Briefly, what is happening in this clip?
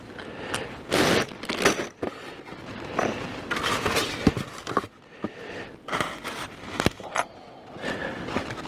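Polystyrene foam insulation panels being handled against a wooden hive box: irregular scraping and rubbing in short bursts, with a few sharp clicks.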